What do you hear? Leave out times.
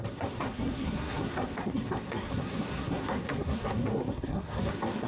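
An H-set (Oscar) double-deck electric intercity train passing close at speed, its wheels clattering rapidly over the rail joints over a steady low hum.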